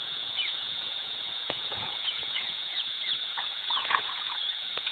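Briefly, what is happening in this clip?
Cooking oil heating in a pot on a portable gas stove, with a steady sizzle and many small pops and crackles.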